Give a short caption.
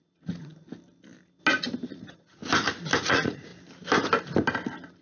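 Large kitchen knife cutting through watermelon and knocking and scraping against a baking tray, in four short bursts of clatter.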